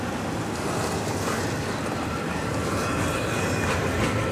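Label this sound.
freight train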